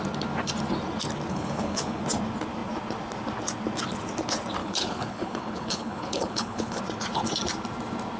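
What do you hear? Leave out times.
A person chewing grilled fish, rice and vegetables eaten by hand, with many irregular sharp mouth clicks and small crunches.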